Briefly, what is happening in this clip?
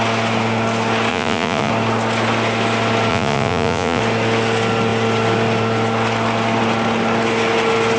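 Small two-stroke engine of a leaf blower running at a steady high speed.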